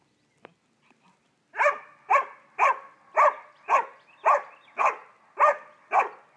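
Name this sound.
dog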